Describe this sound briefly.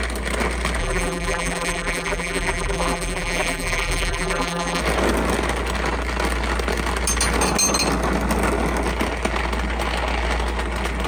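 Gas torch flame hissing steadily while it heats a Mauser rifle bolt handle before bending.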